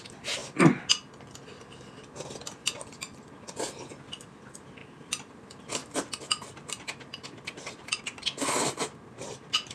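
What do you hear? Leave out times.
Eating at the table: chopsticks clicking against ceramic bowls, with a few short louder slurps of noodles and soup.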